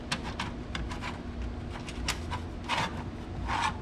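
Irregular small clicks and taps of metal hardware (washers, screws and nuts) being handled and fitted into an aftermarket rear diffuser, with two brief scraping rubs near the end.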